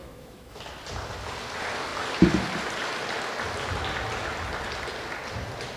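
Audience clapping, building about half a second in and fading near the end, with one loud low thump partway through.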